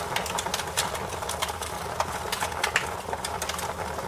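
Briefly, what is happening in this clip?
Wood fire crackling in a fireplace: frequent sharp pops and snaps over a steady hiss.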